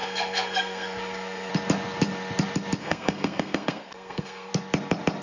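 Sharp knocks on wood in quick, irregular runs of several a second, over the steady hum of an electric motor. The knocks thin out for a moment a little past halfway, then pick up again.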